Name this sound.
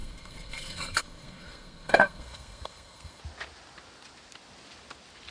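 dough patting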